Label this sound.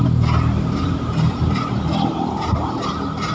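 vehicle engine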